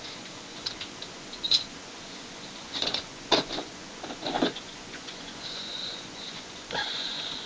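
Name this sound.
clicks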